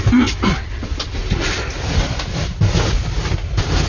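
Mattress and foam cushion being shifted and pushed into a bed frame: faint rustling of fabric with a few soft knocks.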